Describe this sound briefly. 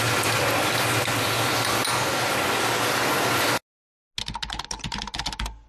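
A steady hiss with a few light clicks.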